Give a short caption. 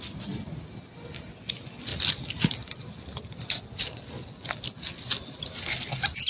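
Monkeys squealing.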